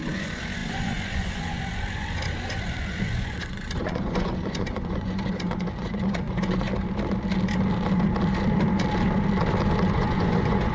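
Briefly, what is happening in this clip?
Steady road noise while riding a bicycle along a road.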